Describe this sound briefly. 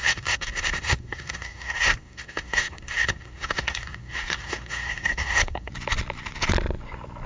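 Close-up rubbing and scraping against the camera and its microphone, as fabric or a glove is handled over it, in uneven crackly bursts.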